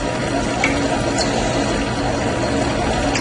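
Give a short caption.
Aquarium gravel siphon drawing water and substrate up its tube.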